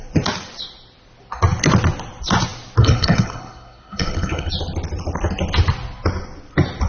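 Computer keyboard typing in uneven bursts of keystrokes, with brief pauses between them.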